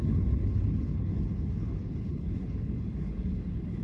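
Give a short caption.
Boeing 737-800 cabin noise heard from inside the airliner.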